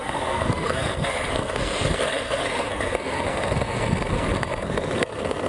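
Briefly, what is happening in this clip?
Traxxas E-Maxx electric RC monster truck driving fast over grass, heard from a camera mounted on the truck: a steady rattle of drivetrain and tyres, with the electric motor whine rising in pitch as it accelerates several times.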